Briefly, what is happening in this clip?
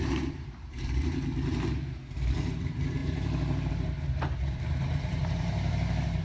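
468-cubic-inch stroker big-block V8 of a lifted six-wheel-drive pickup, running loud with a deep rumble and revved up and down as the truck crawls through brush.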